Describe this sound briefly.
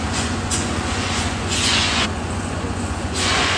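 Steady low rumble of a running engine.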